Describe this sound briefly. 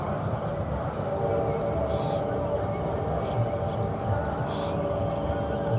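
Insects chirping in a fast, even run of short, high-pitched pulses, over the low rumble of a distant diesel train.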